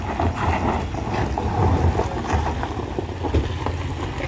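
A vehicle engine rumbling low and steady, with wind buffeting the microphone and a few short knocks or clatters.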